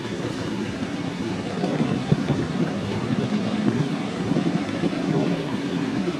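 Motorboat engines running with a steady low drone. From about one and a half seconds in it grows louder and rougher for a few seconds as a speedboat with outboard motors passes close.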